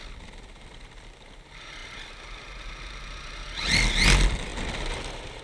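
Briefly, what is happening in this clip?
Radio-controlled truck driving over a faint steady hiss.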